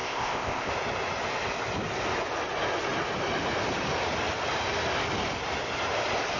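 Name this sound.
train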